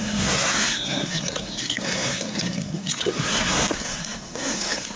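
Light water splashes and small knocks of a trout shifting in a landing net held in shallow water, with the net frame and handle being handled. The splashes are brief, about half a second in and again about three and a half seconds in.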